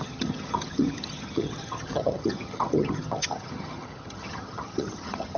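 Small waves lapping and gurgling against the side of a small fishing boat in short irregular slaps, with a few light clicks from a spinning reel being handled.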